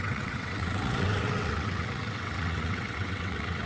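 Farm tractor diesel engines idling steadily.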